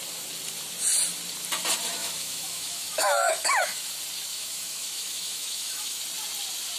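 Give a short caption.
Samosas deep-frying in hot oil in a kadai, a steady sizzle.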